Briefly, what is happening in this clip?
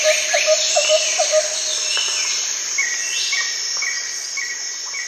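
Forest birds calling over a steady high insect buzz.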